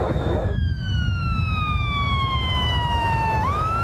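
Emergency vehicle siren wailing: one long, slow downward sweep, then swinging back up shortly before the end, over a steady low rumble.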